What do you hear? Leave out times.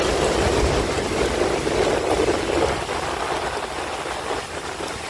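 Traffic on a rain-wet road.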